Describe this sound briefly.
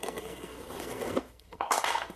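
Unpacking a cardboard box by hand: cardboard flaps and packing being torn and rustled open, with plastic parts bags crinkling and thin wooden slats clicking and clattering as they are lifted out onto a wooden floor. The handling comes in irregular bursts with sharp knocks in between.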